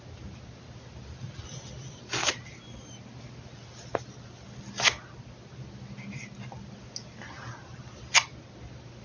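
Plastic dough scraper cutting through bread dough down to the worktop: three short, faint scraping strokes a few seconds apart, with a light click between them, over a low steady hum.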